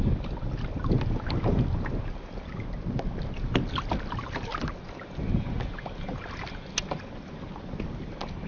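Water lapping and slapping against a fishing kayak's hull, with wind on the microphone and scattered small clicks and knocks.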